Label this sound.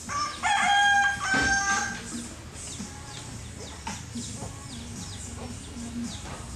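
rooster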